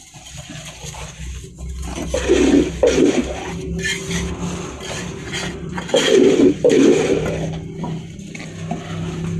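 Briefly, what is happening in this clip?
A trowel and a flat wooden strip scraping, scooping and spreading damp cement mix across a wooden mould board, in irregular gritty scrapes with sharp knocks in between.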